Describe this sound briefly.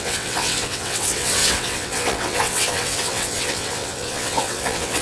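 A fudge-like chocolate sugar syrup bubbling at a boil in a stainless saucepan while a spatula stirs it: faint, steady bubbling and sizzling with small scattered pops and scrapes.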